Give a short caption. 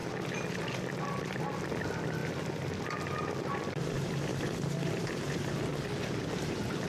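A large pot of duck pieces boiling in water to tenderise them: a steady, dense patter of small bubbling pops, with a faint low hum underneath.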